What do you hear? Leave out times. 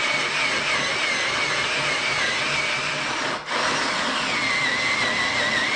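Cordless drill boring a hole through a steel plate, running steadily under load with a high, wavering whine.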